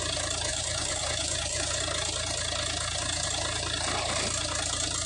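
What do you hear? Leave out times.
Truck engine idling steadily, running so the air-brake system builds pressure through a freshly repaired air dryer.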